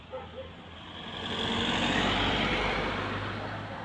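A road vehicle passing close by: its engine and tyre noise swell up about a second in, peak around two seconds and fade toward the end.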